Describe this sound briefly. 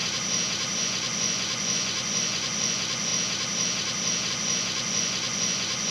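A steady droning hum with a high-pitched whine running through it, pulsing evenly and never changing.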